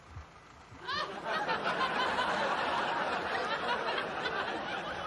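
Studio audience laughter that breaks out about a second in and carries on loudly as a crowd of many laughing voices.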